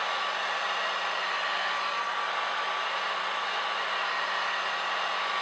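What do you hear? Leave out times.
Small handheld hair dryer running steadily: an even rush of air with a thin, steady whine.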